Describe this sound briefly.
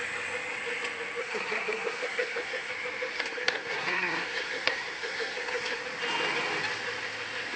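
Auger powder filling machine running: a steady mechanical hum with a constant tone.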